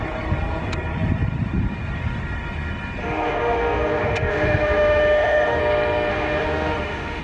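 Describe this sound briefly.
Amtrak Superliner bilevel passenger cars passing close at speed, their wheels rumbling and clattering on the rail.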